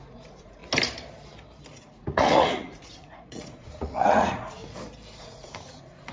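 Eating noises at a bowl of ramen: utensils clinking and scraping against the bowl, with three louder bursts about a second and a half apart.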